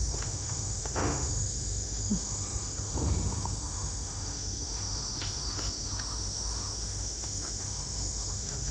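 A steady, high-pitched insect chorus, with a low hum underneath and a few faint clicks and short rustles.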